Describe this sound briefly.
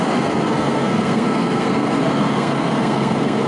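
Diesel engine of a Volvo WG64 crane truck running steadily to drive the hydraulic knuckle-boom crane as the boom is worked, with a thin steady whine running through it.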